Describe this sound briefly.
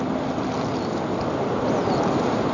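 Steady wash of sea and wind noise.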